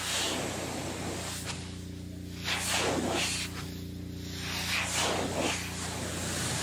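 High-pressure jet of soft water hissing as it hits the glass of solar panels, swelling and fading in three surges as the wand sweeps back and forth, over a steady low hum.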